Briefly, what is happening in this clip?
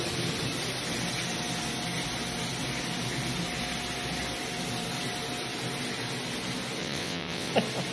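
Steady rushing of water flowing through a running water-purification system, with its pumps running.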